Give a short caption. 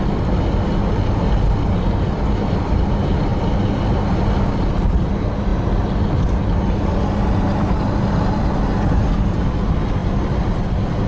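Steady road and engine noise of a car driving at speed, heard from inside the cabin.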